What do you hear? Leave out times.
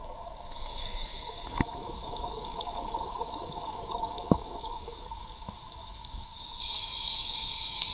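A scuba diver breathing through a regulator, heard underwater.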